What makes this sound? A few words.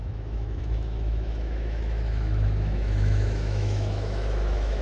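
vehicle engine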